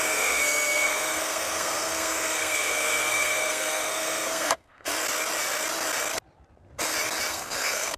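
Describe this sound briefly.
Cordless drill turning a long drill bit through a wooden post: a steady motor whine that dips slightly in pitch under load, broken by several short stops of complete silence.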